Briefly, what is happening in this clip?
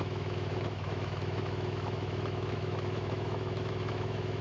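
KTM 890 Adventure R Rally's parallel-twin engine running steadily while riding.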